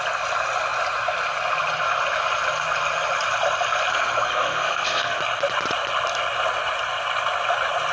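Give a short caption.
Small woodland stream flowing over rocks, a faint, steady rush of water.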